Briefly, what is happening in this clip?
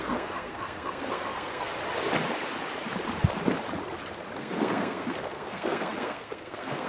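Small sea waves washing onto a sandy shore.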